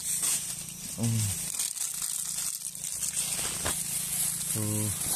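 A plastic packet crinkling and rustling as it is handled, with two short murmurs from a voice.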